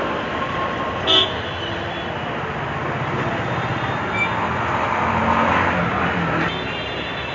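Busy city street traffic din, with a short, loud horn toot about one and a half seconds in and fainter horn tones near the end.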